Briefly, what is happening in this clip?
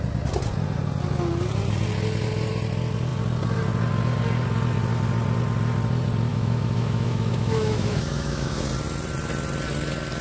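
Cub Cadet zero-turn riding mower's engine running loudly.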